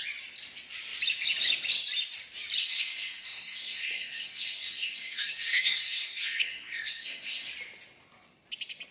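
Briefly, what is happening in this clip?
A group of caged zebra finches chirping and calling together in busy bursts, with short lulls between them.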